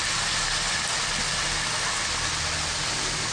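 Chopped spinach sizzling softly in a frying pan, a steady hiss with a few small pops, as the leaves cook down in their own moisture with no water added.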